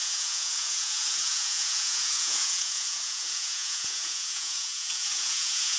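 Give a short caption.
Freshly washed, chopped vegetables sizzling steadily in hot oil in a steel kadai as they are stirred with a long spatula.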